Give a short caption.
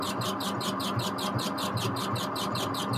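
Laser engraver's stepper-driven head rastering back and forth while engraving.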